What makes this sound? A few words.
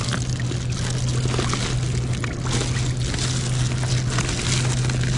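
waves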